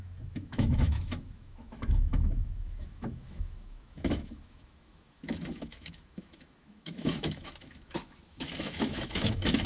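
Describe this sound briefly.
Rubbish being unloaded from the car and dumped: irregular knocks, thumps and clatters.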